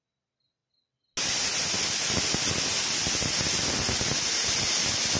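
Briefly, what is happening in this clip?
Silence.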